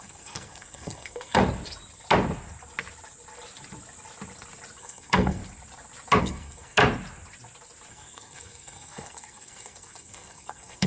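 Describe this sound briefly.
Cleaver chopping through a roast duck onto a wooden chopping block: sharp, irregular chops, singly and in quick pairs.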